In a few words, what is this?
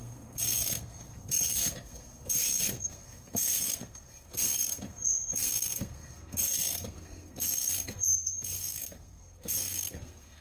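ratchet wrench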